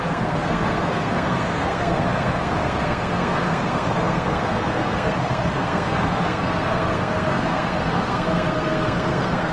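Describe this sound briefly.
Steady cabin noise of a Cessna Citation XLS on final approach: the rush of air and the hum of its twin Pratt & Whitney PW545 turbofans, even in level throughout.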